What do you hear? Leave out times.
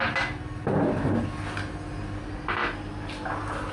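Ceramic bowls, plates and utensils clinking and knocking against each other and on a stone tabletop as rice is dished out at the table.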